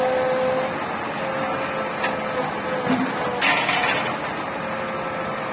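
Diesel engines of a JCB backhoe loader and a tractor running steadily, with a constant whine. A short hiss about three and a half seconds in.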